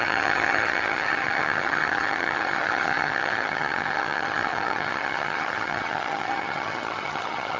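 G scale model train with several Santa Fe diesel locomotives rolling past on garden track, a steady running noise with a faint high whine, slowly getting quieter as the locomotives move off and tank cars follow.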